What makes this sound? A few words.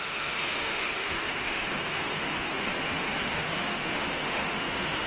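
angle grinder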